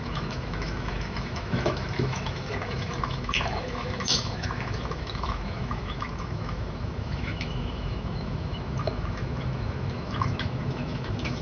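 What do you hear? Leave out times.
Water dripping and splashing on wet floor tiles: scattered sharp drips and splashes.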